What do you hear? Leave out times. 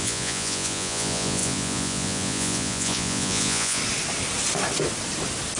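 Shrink-wrapped CD cases handled in a cardboard box: irregular quiet crinkling of the cellophane wrap, with small plastic clicks and cardboard rustles.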